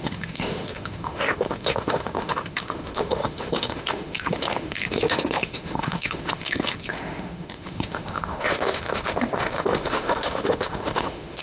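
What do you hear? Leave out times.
A person chewing chili cheese fries close to the microphone: wet mouth sounds with many short, irregular clicks throughout.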